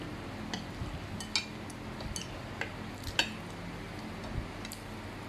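Chopsticks clicking and tapping against a ceramic plate while picking up fried noodles: a few scattered sharp clicks, the loudest about three seconds in.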